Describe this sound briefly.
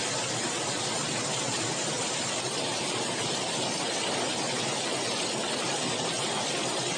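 Heavy rain pouring steadily in a windy storm.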